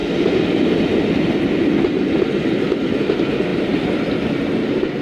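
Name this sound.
steam train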